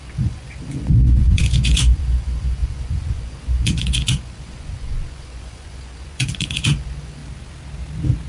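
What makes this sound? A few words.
magnetic balls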